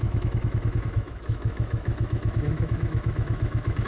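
A small vehicle engine idling close by, with an even low chugging pulse of about ten beats a second. It dips briefly about one and a half seconds in.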